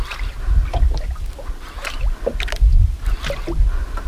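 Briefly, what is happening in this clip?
Water lapping and splashing against the hull of a small outrigger boat, over a low uneven rumble, with scattered short splashes and knocks.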